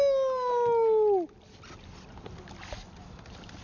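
A man's long, loud celebratory yell, held about a second and a half with its pitch sagging slowly before it breaks off, as a steelhead is scooped into the landing net. After it, only faint water and wind noise.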